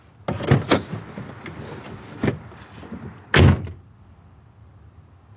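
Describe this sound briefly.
Car door opening with two sharp latch clicks, movement as someone gets out.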